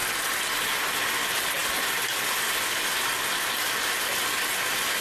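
Hot fat sizzling steadily on the stovetop as food fries, with a couple of faint clicks about one and a half seconds in.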